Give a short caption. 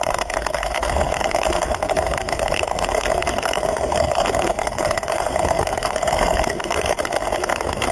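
Wind rushing over a camera mounted on a moving road bike, with steady road vibration and small rattles from the mount as it rolls along.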